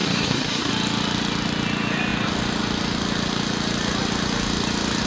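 A steady engine hum at a constant speed, droning evenly with no revving.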